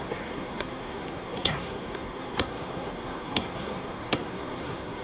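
Five sharp, single clicks at irregular intervals about a second apart, typical of a computer mouse being clicked while working in CAD software, over faint room hiss.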